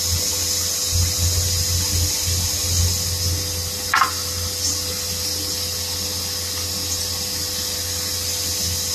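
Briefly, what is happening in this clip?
Steady workshop hum and hiss, broken by a few sharp metallic clacks.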